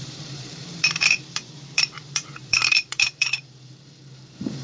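A metal spoon clinking and tapping against metal cookware while ingredients are added to the karahi: a quick run of sharp, ringing clinks starting about a second in and lasting two to three seconds, over a low steady hum.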